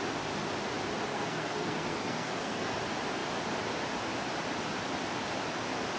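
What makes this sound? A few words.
waterfall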